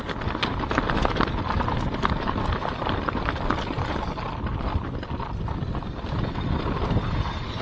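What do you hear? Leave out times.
Mountain bike riding fast down a rough dirt trail: the bike rattles and knocks continually over the bumps, with tyre noise and wind buffeting the microphone.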